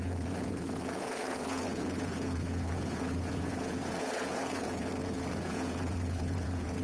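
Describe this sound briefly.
Cessna 150 in cruise flight, its Continental O-200 four-cylinder engine and two-blade propeller droning steadily.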